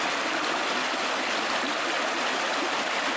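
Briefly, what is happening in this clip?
Shallow mountain stream rushing and splashing over a line of stacked stones.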